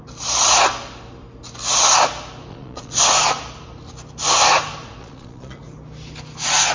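Stainless steel trowel scraping Marmorino lime plaster across a primed sample board in five short, evenly spaced swishes, about one every second and a quarter, as the thin coat is spread and compacted.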